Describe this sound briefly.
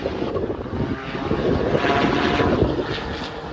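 Hydrogen-combustion engine of a Corolla race car running on a circuit, heard from trackside.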